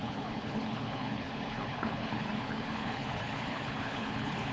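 Steady rushing rumble of a pot of farfalle pasta at a rolling boil, with one light click about two seconds in.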